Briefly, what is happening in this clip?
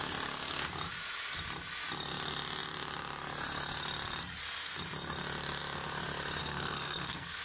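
Corded electric demolition hammer with a chisel bit hammering into a concrete floor, breaking up the slab.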